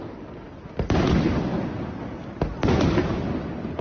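Aerial firework shells bursting overhead: sharp bangs, a pair about a second in and another pair near three seconds in, each followed by a rolling echo.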